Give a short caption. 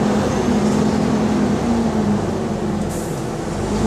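Unrefurbished double-decker bus heard from inside on the upper deck: the engine cooling fan runs with a steady whine over the engine drone.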